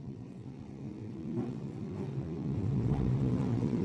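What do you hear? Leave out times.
Izuhakone Railway 7000 series electric train pulling away from the platform, growing steadily louder as it gathers speed, with a rumble and a faint whine rising in pitch from its motors.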